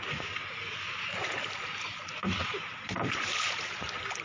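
Water sloshing and splashing against the wooden hull and bamboo outrigger floats of a bangka outrigger boat, with a few sharp knocks about halfway through.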